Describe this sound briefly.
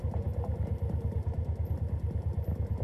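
An engine idling steadily with an even, rapid low chug.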